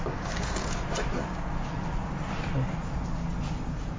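Kitchen knife working an iguana carcass on a wooden cutting board: a few faint knocks and scrapes over a steady low hum.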